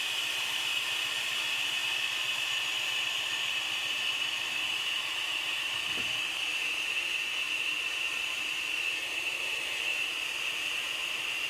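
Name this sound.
air valve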